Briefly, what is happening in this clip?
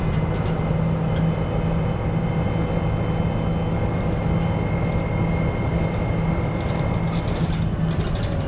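Volvo B7TL double-decker bus heard from inside the upper deck while driving: a steady drone from its Volvo six-cylinder diesel engine and drivetrain.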